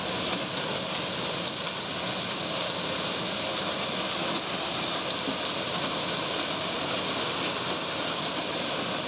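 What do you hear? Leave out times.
Case IH sugarcane harvester running under load, cutting and chopping cane and sending it up the elevator into the haul trailer: a loud, steady machine noise with a strong hiss.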